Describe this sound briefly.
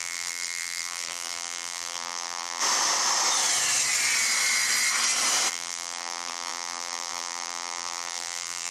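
Circular saw running on a guide rail, making a series of shallow kerf cuts across plywood.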